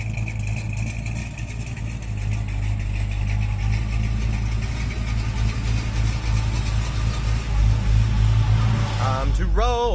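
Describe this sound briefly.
Carbureted 350 small-block V8 with headers and Flowmaster dual exhaust idling with a steady low note.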